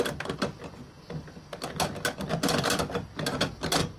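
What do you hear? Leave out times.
Fingers rummaging and picking inside a small ceramic pot with a metal rim.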